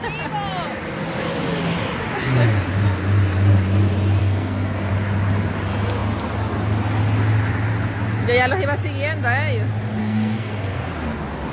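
Road traffic: a motor vehicle engine's low, steady drone, rising in about two and a half seconds in and dying away just before the end, over the general noise of the road. Short snatches of voices are heard briefly near the start and again about two-thirds of the way through.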